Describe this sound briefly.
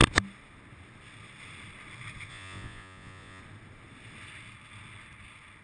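Steady wind rush on the microphone of a camera riding up a chairlift.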